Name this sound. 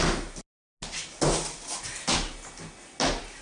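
footsteps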